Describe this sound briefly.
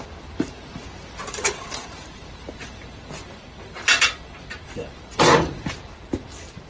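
Scattered knocks and clinks of hand tools and metal car parts being handled.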